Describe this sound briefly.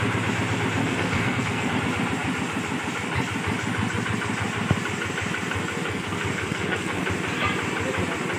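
Single-cylinder diesel engine of a two-wheel hand tractor converted into a rice harvester, running steadily with a fast, even knocking beat.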